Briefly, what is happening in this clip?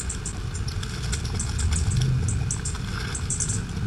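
Labrador retriever eating cat droppings in leaf litter: quick, irregular wet smacking and chewing clicks over a low steady rumble.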